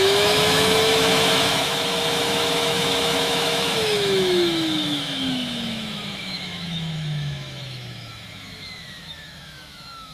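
Numatic George vacuum cleaner's 1000-watt motor switched on with its hose sealed on a suction gauge: it spins up quickly to a steady whine, then is switched off about three and a half seconds in and winds down, the whine falling in pitch and fading away.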